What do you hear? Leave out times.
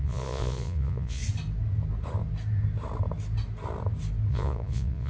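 Pen drawing lines on paper.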